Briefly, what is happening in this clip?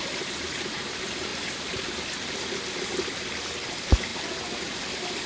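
Steady rushing and trickling of a small waterfall over a rock face, running low after little rain.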